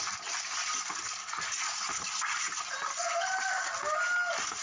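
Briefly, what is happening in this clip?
Hands rubbing and turning raw fish pieces with salt and turmeric in a metal bowl: wet scrubbing and scraping, the pieces clicking and knocking against the bowl, as the slime is scoured off the fish.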